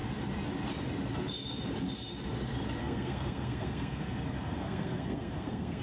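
Pakistan Railways GEU-20 diesel-electric locomotive (a GE U20C) running light past at close range, its diesel engine rumbling loudly over the rolling of its wheels on the rails. A brief high wheel squeal comes about one and a half seconds in.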